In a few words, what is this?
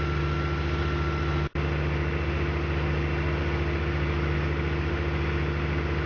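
fire engine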